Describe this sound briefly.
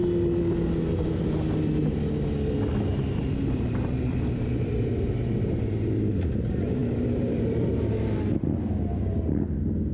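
Race motorcycle engine on board as the bike slows, its pitch falling as it decelerates.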